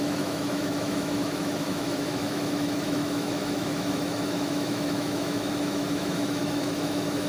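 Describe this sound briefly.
TIG welding arc on 18-gauge stainless steel at about 35 amps: a steady hissing buzz with a steady hum.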